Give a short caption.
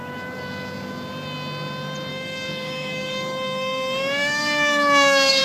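Brushless electric motor (2826-6, 2200 kV) and 6×5 propeller of an RC plane whining overhead at high throttle.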